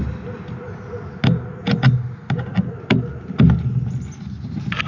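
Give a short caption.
A hand screwdriver driving screws into a plastic RVLock battery-pack housing on the underside of a cargo door: scattered clicks, creaks and knocks of the screw and tool against the plastic.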